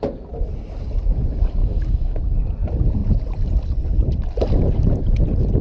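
Wind buffeting the microphone over water slapping against the side of a boat, with a few sharp splashes from a hooked ray at the surface.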